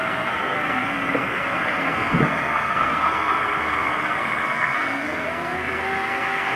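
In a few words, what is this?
explosion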